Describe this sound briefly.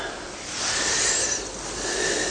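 A man breathing through his nose close to a clip-on microphone.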